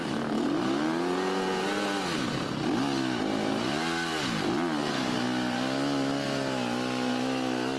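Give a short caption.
Enduro motorcycle engines revving hard in repeated rising and falling surges as the bikes climb a dirt trail.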